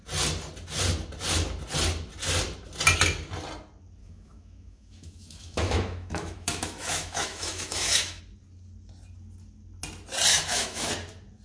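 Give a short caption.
Cucumber grated on a stainless-steel box grater.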